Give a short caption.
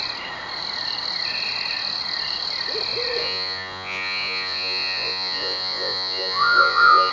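Nature sound bed of overlapping animal calls over a steady high-pitched drone. Repeated low wavering croaking calls run through most of it.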